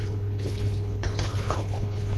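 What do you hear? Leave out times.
Metal fork stirring and tossing spaghetti in a creamy sauce in a black pan, with scattered scrapes and clicks against the pan.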